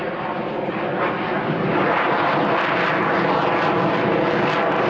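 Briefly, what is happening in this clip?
F/A-18F Super Hornet's twin jet engines passing at high power.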